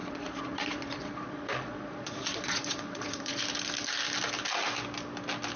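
Trading cards clicking lightly against each other as they are handled, then a foil card-pack wrapper crinkling as it is torn open, loudest a little past four seconds in.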